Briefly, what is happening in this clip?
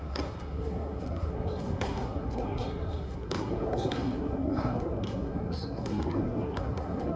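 Tennis rally on an outdoor hard court.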